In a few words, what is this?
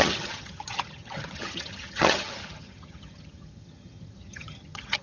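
water splashing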